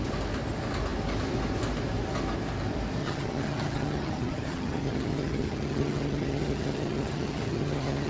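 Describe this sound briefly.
Steady mechanical rumble and rattle of a NEWTEC Celox potato-sorting line running, with its conveyors and feed channels moving fingerling potatoes as they tumble through the machine.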